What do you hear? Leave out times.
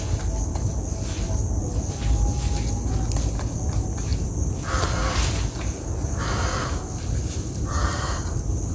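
Woodland ambience with a steady high insect drone.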